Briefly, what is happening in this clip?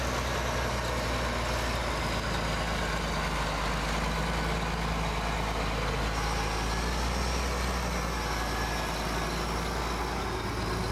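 Terex TS-24 twin-engine scraper's diesel engines running, a loud, steady heavy drone with a faint high whine that rises and falls.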